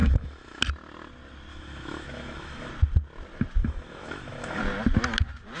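Enduro dirt bike's engine running at speed over a rough trail, with repeated thumps and clatter as the bike hits bumps and rocks. The engine note builds toward the end.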